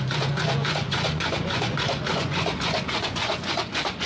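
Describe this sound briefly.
Ice rattling inside a capped stainless steel shaker cup shaken by hand.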